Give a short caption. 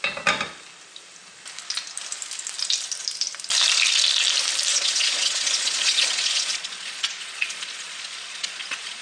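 Beaten eggs with chopped green onion frying in oil in a pan, sizzling.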